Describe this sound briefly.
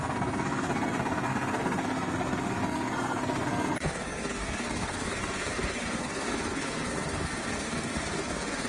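Helicopter turbine and rotor drone heard from inside the cabin, steady with fixed tones.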